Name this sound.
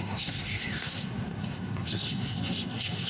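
pen writing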